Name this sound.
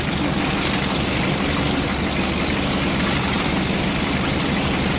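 train horn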